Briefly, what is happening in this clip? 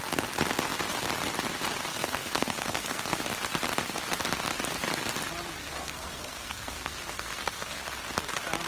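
Steady rain falling on a paved path and on an open umbrella held overhead, a dense patter of drops.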